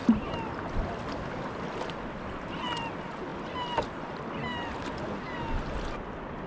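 Sea kayak under way: water splashing and lapping around the hull and paddle blades, with a few sharp ticks. Several brief high calls, each a quick falling note, come at intervals.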